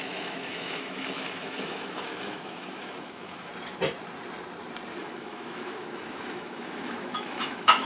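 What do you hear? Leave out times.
Bachmann N scale 2-8-0 Consolidation model steam locomotive and its train running along the track.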